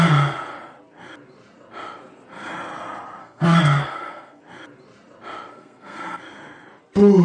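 A man's laboured breathing, with two loud voiced gasps about three and a half seconds apart and quieter breaths between them, performed as the dying gasps of a crucified man.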